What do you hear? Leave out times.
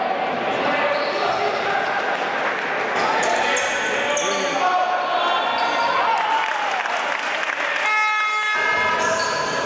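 Live sound of a basketball game in a large sports hall: the ball bouncing on the court amid players' shouts and calls, echoing off the hall walls.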